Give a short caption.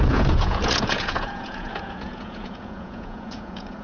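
Car crash on a highway.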